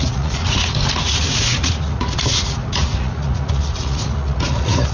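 Sheet of brown paper rustling and sliding on a wooden tabletop as it is smoothed flat, with a few soft knocks as a wooden dowel and small pattern weights are set down on it.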